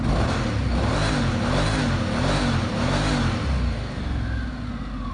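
Honda NC750X's parallel-twin engine, just started, idling and then blipped four times in quick succession about half a second in, each rev rising and falling, before settling back to a steady idle.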